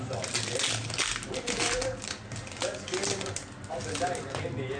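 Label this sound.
foil wrapper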